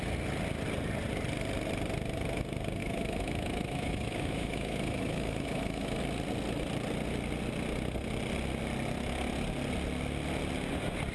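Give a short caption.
Racing kart engine running hard, heard onboard from the driver's seat, its note rising and falling as the kart goes through the corners and down the straight.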